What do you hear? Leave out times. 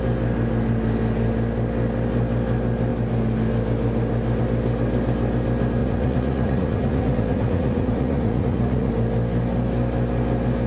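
Snowmobile engine running at a steady speed, heard from on board the moving machine.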